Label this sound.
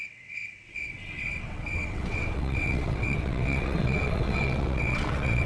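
cricket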